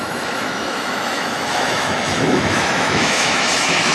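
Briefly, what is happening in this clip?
Turbine engine of a Skymaster A-4 Skyhawk radio-controlled model jet in flight: a rushing jet sound with a thin high whine that climbs slowly in pitch.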